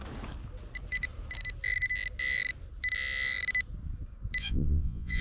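Handheld metal-detecting pinpointer sounding a steady high buzz in several short bursts, about four, as it is pushed into the dug soil and picks up metal in the hole. Low scrapes and knocks of soil being handled come in between.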